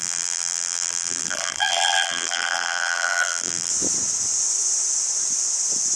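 Rooster crowing once, a single crow of about two seconds that starts about one and a half seconds in, with a short break partway through before the last long held note.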